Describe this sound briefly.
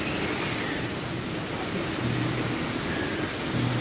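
River flowing steadily: a constant, even rush of water.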